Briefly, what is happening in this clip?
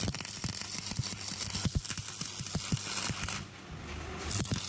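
Stick-welding arc crackling and hissing as a steel gate hinge is welded to a steel bar.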